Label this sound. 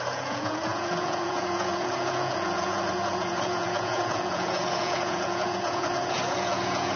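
blender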